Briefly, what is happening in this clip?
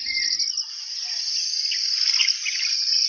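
Insects trilling steadily with a fast, even pulse, while birds chirp over them with short rising and falling calls.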